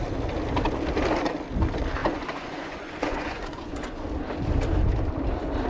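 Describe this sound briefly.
Cross-country mountain bike riding fast over a dirt lane: steady rushing noise with a deep rumble of tyres and wind on the camera.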